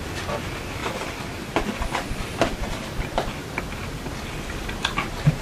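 Metal fork and spoon clicking and scraping against a black plastic frozen-dinner tray: a few faint, scattered ticks over a steady background hiss.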